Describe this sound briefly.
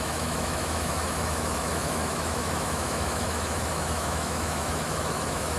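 Diesel engines running steadily: the tractor powering a tractor-operated transit mixer, together with a concrete pump, in a dense, even drone with a low hum.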